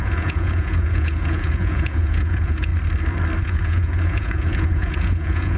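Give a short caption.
Steady loud low rumble of wind and road vibration on a seat-post-mounted GoPro Hero 2 while a bicycle rolls along a paved road.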